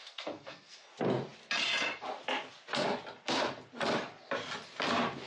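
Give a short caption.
Wooden laths being pried and torn off an old lath-and-plaster timber stud wall.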